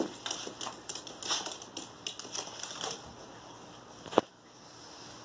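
Small dogs' claws clicking and scrabbling rapidly on a tiled floor as they scamper and play. About four seconds in comes a single sharp click, the loudest sound.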